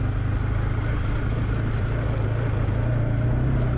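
Yamaha R15 V4's 155 cc single-cylinder engine running steadily at low speed, heard from on the motorcycle as it rides along a dirt lane.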